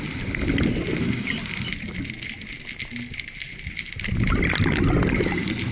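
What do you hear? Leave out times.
Scuba diver breathing through a regulator underwater.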